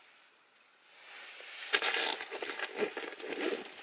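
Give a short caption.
Close handling noise.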